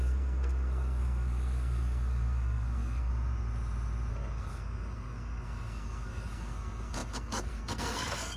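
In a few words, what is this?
engine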